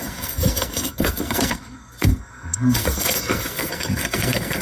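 Irregular light knocks and clicks, a few a second, from cardboard parts boxes being handled and opened.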